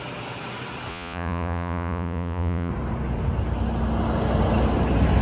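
Brief machinery hiss, then a steady low rumble of road traffic with vehicles going by, swelling slightly near the end.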